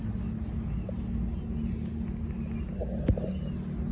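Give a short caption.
Low steady background hum with faint scattered chirps of small birds.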